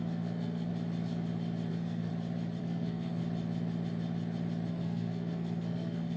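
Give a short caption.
Steady low hum, unchanging in pitch and level throughout.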